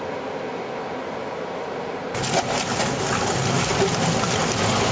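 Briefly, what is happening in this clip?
Industrial food cutter (GLASS VAS) with a rotating knife head, chopping peeled onions.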